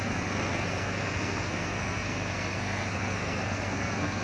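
Steady rush of churning water at a river lock gate, with a low, steady engine hum underneath.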